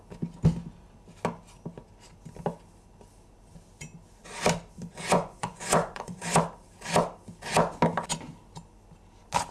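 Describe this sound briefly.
Santoku kitchen knife chopping carrot and green pepper on a wooden cutting board: sharp knocks of the blade striking the board, in uneven runs with short pauses.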